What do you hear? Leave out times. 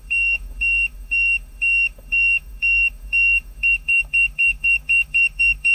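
BSIDE X1 multimeter's non-contact voltage detector beeping in normal NCV mode.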